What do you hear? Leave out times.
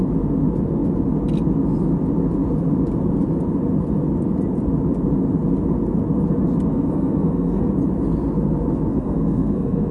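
Steady, low cabin noise of a jet airliner in cruise flight: engine and airflow noise heard from inside the cabin, even and unchanging.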